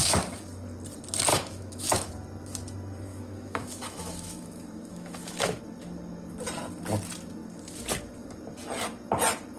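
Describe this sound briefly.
Chef's knife slicing green cabbage into thin shreds on a plastic cutting board.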